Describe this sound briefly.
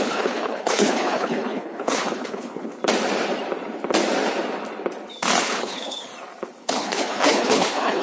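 Aerial fireworks going off in quick succession.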